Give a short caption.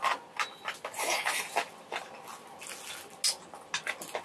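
Close-miked mouth sounds of someone eating spicy braised chicken feet: irregular wet clicks, smacks and sucking as the skin and cartilage are chewed off the bones.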